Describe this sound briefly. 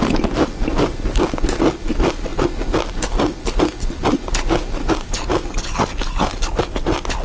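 Ice cubes dusted with matcha powder being bitten and chewed, a dense, continuous run of sharp crunches and cracks as the ice breaks between the teeth.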